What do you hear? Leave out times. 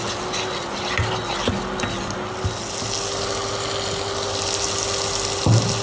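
Thick onion and spice masala frying in a non-stick pan, sizzling while a wooden spatula stirs and scrapes through it, with sharp knocks of the spatula against the pan every so often. A steady hum runs underneath.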